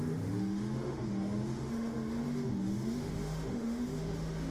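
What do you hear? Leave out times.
Pulling truck's engine running hard at high revs during a truck pull.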